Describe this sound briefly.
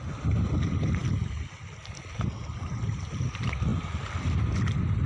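Wind buffeting the microphone in uneven gusts of low rumble, over a faint steady high-pitched hum and a few scattered small clicks.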